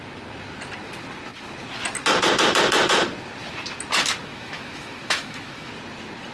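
Impact wrench hammering in one short burst of about eight rapid strokes, loosening the nut to take the Pitman arm off a Saginaw steering box. A few single metal clinks follow.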